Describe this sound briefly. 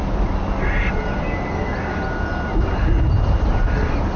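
Ducks quacking.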